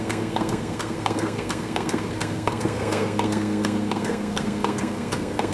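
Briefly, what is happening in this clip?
Homemade tin-can Stirling engine running, giving a rapid, even ticking.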